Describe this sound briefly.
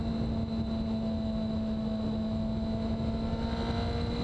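2017 Suzuki GSX-R1000R's inline-four engine running at a fairly steady cruise under wind rush.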